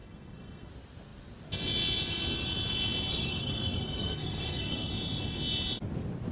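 Wind and road rumble from a moving car. About one and a half seconds in, a car horn starts suddenly, is held steady for about four seconds, then cuts off abruptly while the rumble goes on.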